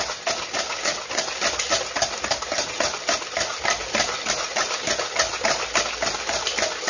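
Wire whisk beating a liquid batter of oil, brown sugar and eggs in a stainless steel bowl: rapid, even clicking and scraping strokes against the metal, several a second, as the mixture is creamed until thick.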